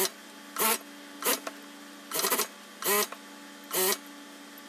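Industrial straight-stitch sewing machine run in six short bursts, the motor briefly speeding up and slowing each time, as the folded binding is stitched down around a stretch-knit neckline a few stitches at a time. A steady low hum continues between the bursts.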